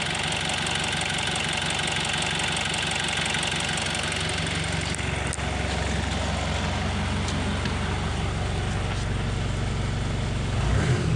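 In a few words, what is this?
diesel engine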